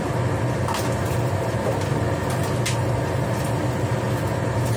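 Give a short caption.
Steady hum of a kitchen range hood fan running, with a few sharp clicks of a spatula against the frying pan.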